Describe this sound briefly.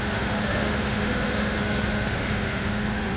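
2008 BMW 528i's straight-six engine idling steadily, heard close to the exhaust manifold downpipes with the new catalytic converters, flange gaskets and O2 sensors fitted.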